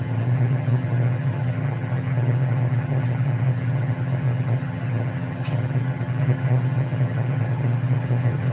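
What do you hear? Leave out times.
Manual lathe running, a steady low hum from its motor and spindle.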